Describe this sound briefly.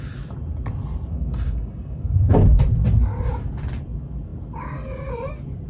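CADA building bricks being handled and clicked together.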